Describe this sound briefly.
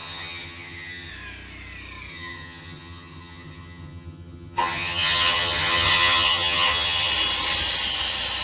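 Corded Metabo HPT circular saw crosscutting freshly sawn wooden boards.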